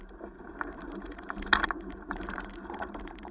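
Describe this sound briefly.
A bike and its handlebar camera rattling and knocking over a bumpy dirt trail, above a steady low hum.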